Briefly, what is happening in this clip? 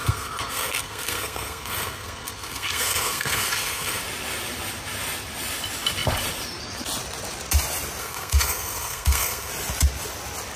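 Knife cutting vegetables on a cutting board.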